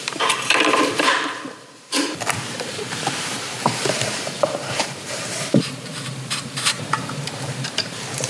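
Studio gear being handled: a rushing noise for about two seconds that stops abruptly, then scattered sharp clicks and knocks over a low steady hum.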